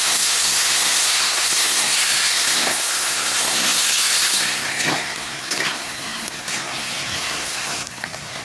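Chicken feet and potatoes in masala gravy sizzling in a steel kadai while being stirred with a metal spatula. The sizzle is loudest for the first half, then eases off, with short scrapes and clicks scattered through the rest and one sharp click near the end.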